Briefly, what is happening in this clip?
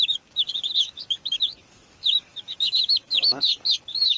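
A brood of baby chicks peeping.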